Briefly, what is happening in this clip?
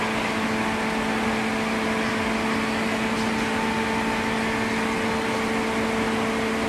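Steady hum inside a JR 103-series electric train carriage: its onboard equipment running with two steady tones over an even whir, with no change in pitch.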